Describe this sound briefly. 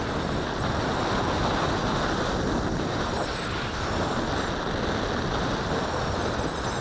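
Wind rushing past the onboard camera of a Tracer RC glider in flight: a steady airflow rush that swells and eases, with a faint high whistle above it that dips and rises in pitch.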